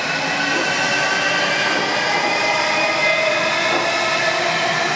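Coupled Rhein-Ruhr-Express Siemens Desiro HC electric multiple units running past at speed: a steady rolling noise of wheels on rail, with several electric tones on top that shift slightly in pitch.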